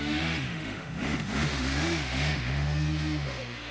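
Sport ATV engine revving up and falling back about three times as the throttle is worked.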